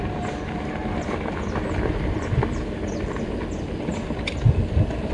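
Mountain bike rolling over a dirt trail: a steady rolling and rattling noise, with heavier knocks from bumps about four and a half seconds in.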